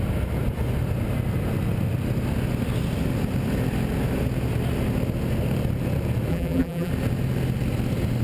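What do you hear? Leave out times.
Small motor scooter's engine running at road speed under the rider, with wind rushing over the action camera's microphone.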